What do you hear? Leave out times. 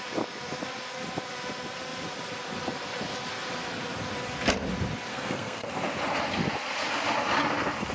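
Komatsu D31P crawler bulldozer working: its diesel engine runs steadily under load while the steel tracks and blade give frequent clanks and knocks.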